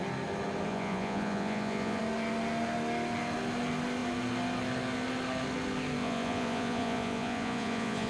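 A 2008 Yamaha R6's inline-four engine running at a steady cruise. Its pitch rises gently through the middle and eases off a little near the end, over a constant rush of wind noise.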